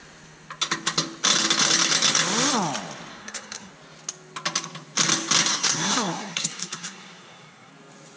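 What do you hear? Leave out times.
Impact wrench hammering loose an Audi B8's wheel bolts: three bursts of rapid rattling blows, each ending in a falling whine as the tool spins down.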